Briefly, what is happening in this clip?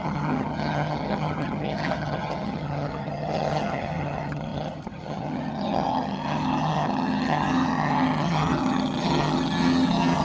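Engine and propeller of a 35% scale Aeroworks Extra 260 radio-controlled aerobatic plane in flight.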